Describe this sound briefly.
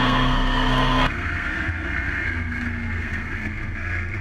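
Classic Mini race car's A-series four-cylinder engine at full throttle, heard from inside the stripped cabin.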